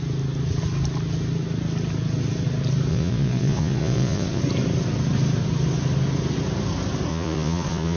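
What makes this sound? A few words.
vehicle engine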